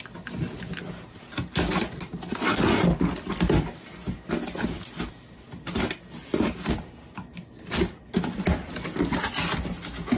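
Cardboard packaging being handled: a small knife cutting packing tape, then cardboard flaps and inserts scraping and rustling against the box, in irregular knocks and scrapes.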